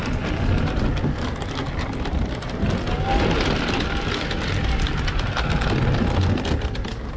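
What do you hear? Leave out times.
Wind rumbling on the microphone, and the tyre of an InMotion V12 electric unicycle crackling and crunching over a sandy gravel trail as it rolls along.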